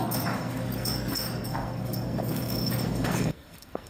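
A German Shorthaired Pointer whimpering, with thin high whines and a few short louder cries, until the sound cuts off suddenly about three and a half seconds in.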